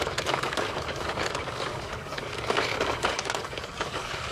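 Plastic toy crane truck rolled through shallow water over wet gravel: a rough, steady crunching with many small clicks.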